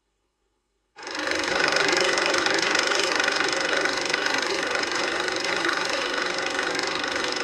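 Film projector running: a steady mechanical whirr with several held tones, starting abruptly about half a second in after near silence.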